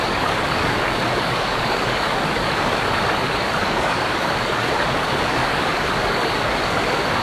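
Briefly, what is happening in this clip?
Mountain stream pouring over a fallen log in a small, wide waterfall and splashing over the rocks below: a steady, even rush of falling water.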